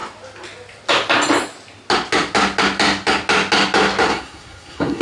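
Sharp knocks on the plastic housing of a mixer grinder: one knock, then about a second later an even run of about a dozen quick knocks, roughly four or five a second. The housing is being rapped to shake a small loose part out of it.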